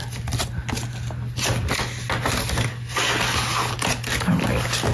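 Paper banknotes and a clear plastic binder pocket rustling and crinkling in short, irregular scrapes as a stack of cash is slid into the pocket.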